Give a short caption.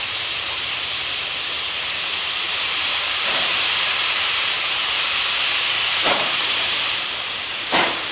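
A 38 class Pacific steam locomotive getting under way.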